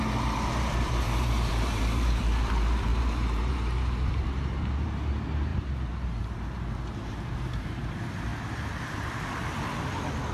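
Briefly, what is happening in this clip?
Heavy diesel trucks driving one after another through a roundabout, their engines rumbling as they slow and pull away.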